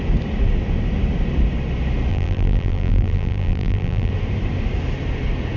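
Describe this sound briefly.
The 2019 Corvette Z06's supercharged 6.2-litre V8, heard from inside the cabin while driving, over steady road noise.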